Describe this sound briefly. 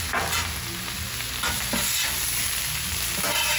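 Shredded cabbage sizzling on a Blackstone flat-top griddle.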